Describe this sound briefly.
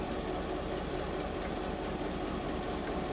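Da class diesel-electric locomotive's 12-cylinder EMD diesel engine idling steadily while it sits on the turntable.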